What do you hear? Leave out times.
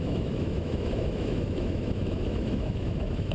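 Mazda Miata's four-cylinder engine running hard with the tyres churning through packed snow, heard as a loud, continuous, muffled rumble.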